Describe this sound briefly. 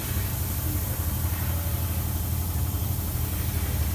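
Compressed air hissing steadily from a hand-held blow nozzle, clearing loose powder off a freshly 3D-printed ceramic plate, over a steady low machine hum.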